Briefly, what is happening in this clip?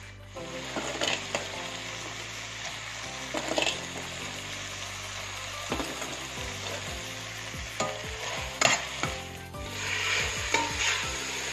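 Chicken and prawns frying in masala in a steel pot, sizzling steadily as they are stirred, with the spoon knocking and scraping against the pot now and then.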